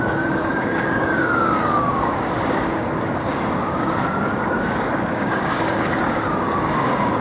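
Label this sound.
siren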